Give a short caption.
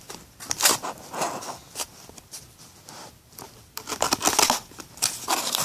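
Scissors cutting through cardboard: irregular runs of snips with a few brief pauses, and several sharper snaps standing out.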